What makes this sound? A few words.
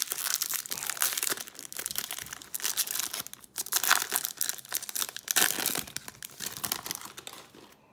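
card pack wrapper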